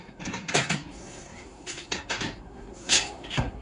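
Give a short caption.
Handling noise from a magnetic loop antenna's white plastic plumbing-pipe stand and stiff coax loop: irregular knocks, clunks and clicks as the pipe and cable are moved about on a folding work platform.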